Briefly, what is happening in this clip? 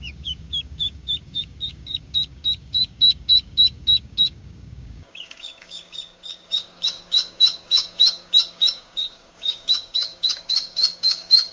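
Duckling peeping.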